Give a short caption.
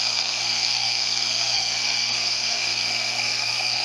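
Small 12-volt DC air-compressor motor of a DieHard 1150 jump pack running steadily and driving the piston through its gear train, pumping air, its broken gear tooth filed down. A steady hum with a high whine over it.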